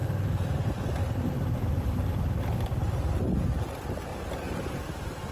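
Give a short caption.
Motorbike engine and street traffic heard while riding through city streets.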